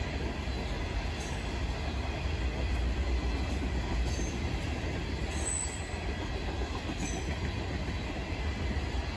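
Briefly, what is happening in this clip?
Freight cars of a long Florida East Coast Railway freight train rolling steadily past: a continuous loud rumble of steel wheels on rail, with a few sharp metallic clicks along the way.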